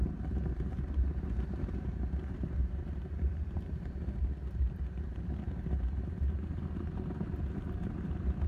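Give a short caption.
Gas barbecue grill with its burners lit, a steady low rumble with a hiss above it.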